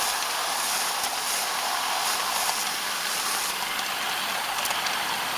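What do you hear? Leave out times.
Ride-on live steam locomotive hissing steam as it stands.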